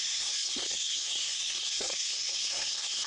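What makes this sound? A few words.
rubber mallet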